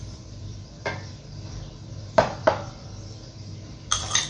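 A metal teaspoon clinking about four times against a glass and a stainless steel saucepan as spoonfuls of sugar are scooped and tipped in, two of the clinks close together midway.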